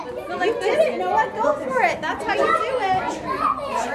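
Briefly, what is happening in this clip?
Several young children's voices chattering and calling out over one another, high-pitched and overlapping.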